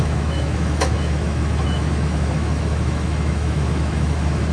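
Steady low machine hum with an even hiss, and one light click about a second in.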